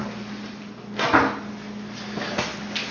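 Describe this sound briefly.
Evolution steel-cutting miter saw cutting through square steel tube.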